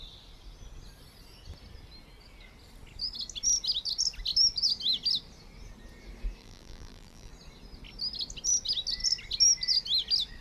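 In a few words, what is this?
songbird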